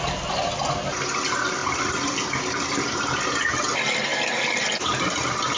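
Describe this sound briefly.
Water running from a bidet tap into the ceramic bowl while a Bengal cat paws and splashes in it. The rush of water grows louder in several stretches.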